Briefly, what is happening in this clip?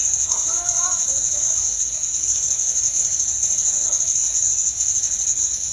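Night-time insect chorus: crickets trilling in one steady, unbroken high-pitched tone.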